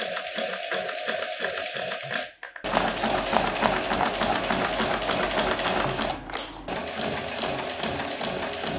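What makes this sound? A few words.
sewing machine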